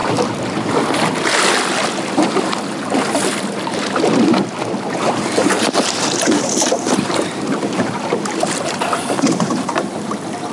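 Wind buffeting the microphone, with water splashing and slapping against a kayak at sea in a steady crackle of short splashes.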